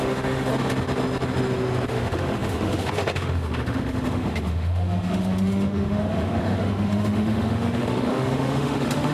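A BMW race car's engine heard from inside the cabin, running hard under load. Its note climbs slowly, drops to a lower pitch about three seconds in, then climbs again over steady road and wind noise.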